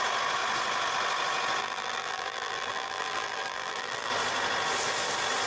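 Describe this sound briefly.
Kubota ER470 four-row combine harvester's diesel engine and threshing machinery running steadily under load, with a constant whine over the engine.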